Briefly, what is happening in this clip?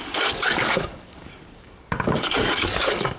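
A large jointer hand plane shaving across a maple cutting board.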